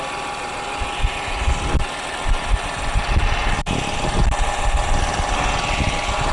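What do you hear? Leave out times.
New Holland 5620 tractor's common-rail (CRDI) diesel engine idling smoothly and quietly.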